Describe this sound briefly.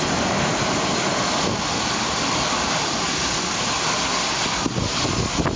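Bombardier Global Express business jet's twin rear-mounted Rolls-Royce BR710 turbofans running at taxi power as the jet moves off and turns, a steady jet noise.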